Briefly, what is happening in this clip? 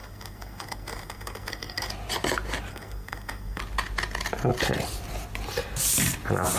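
Large scissors cutting through cardstock in runs of crisp snips, in several bursts with pauses between.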